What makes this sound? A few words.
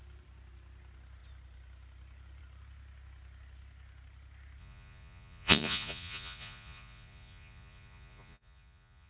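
gunshot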